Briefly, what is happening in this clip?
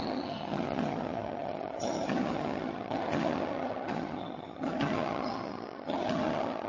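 Racquetball rally in an enclosed court: the ball cracking off racquets and walls many times, each hit echoing round the court, with short high squeaks of shoes on the wooden floor between hits.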